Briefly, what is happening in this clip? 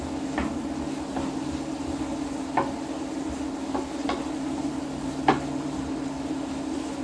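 Diced courgette, carrot and onion sizzling gently in a frying pan while a wooden spatula stirs them, sharp taps of the spatula on the pan now and then, over a steady low hum.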